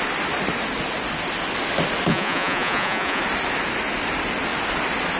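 Heavy rain pouring steadily, with two sharp knocks a moment apart about one and a half seconds in.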